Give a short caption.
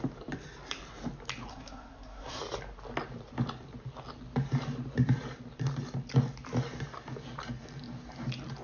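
Close-up eating sounds: a person chewing and smacking on rice and fish curry, with fingers mixing and scraping the food on a ceramic plate.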